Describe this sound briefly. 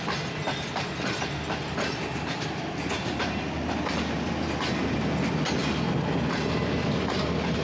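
Pakistan Railways passenger coaches rolling past at close range, their wheels clicking over rail joints in a steady clickety-clack over the running-gear rumble.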